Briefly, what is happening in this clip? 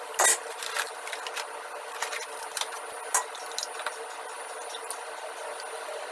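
Metal ladle clinking against the metal milk bowl and tray: a few sharp clinks.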